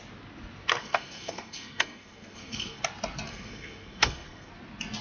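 Computer keyboard being typed on: a quick run of sharp key clicks, with one louder click about three and a half seconds in, as a word is entered into a search box.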